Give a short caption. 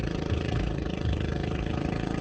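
A river passenger boat's engine running steadily at low speed while the boat lies alongside a pier.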